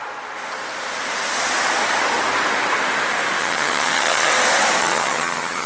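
Street traffic: a passing car's tyre and engine rush swells about one and a half seconds in and fades away near the end.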